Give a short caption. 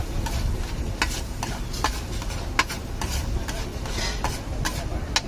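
A metal spatula scrapes and clicks against a large flat iron griddle as a spicy masala mixture is stirred and spread, over the steady sizzle of the mixture frying.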